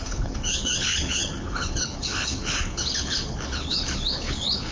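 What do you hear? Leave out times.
A group of common mynas chattering: rapid runs of short sliding calls in overlapping bursts.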